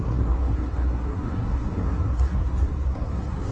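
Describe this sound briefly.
Electric tram running along its rails, heard from inside the passenger cabin: a steady low rumble of wheels and motors with a faint steady whine at times.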